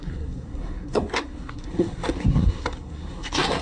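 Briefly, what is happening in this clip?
Several sharp knocks and clatters in a boat over a low steady drone.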